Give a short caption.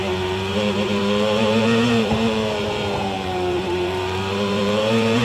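A low rumble.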